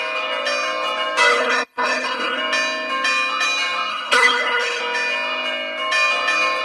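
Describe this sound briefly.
A set of four hand-rung church bells.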